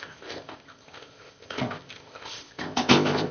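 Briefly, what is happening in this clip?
Close-up chewing, with small clicks of clam shells being handled, while spicy stir-fried clams are eaten by hand.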